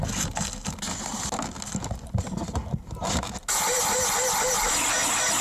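Crinkling and rustling of plastic packaging being handled. About three and a half seconds in, an aerosol can starts a steady hiss: the bait package's fart spray going off.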